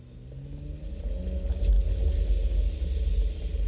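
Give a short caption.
Jeep engine running as it drives.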